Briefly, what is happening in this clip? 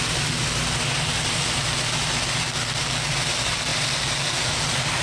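Bacon, fried eggs and smashed beef patties sizzling steadily on a flat-top griddle, an even hiss with a low steady hum underneath.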